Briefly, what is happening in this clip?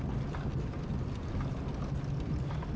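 Airport terminal ambience: a steady low hum with a low rumble underneath, and a few sharp clicks.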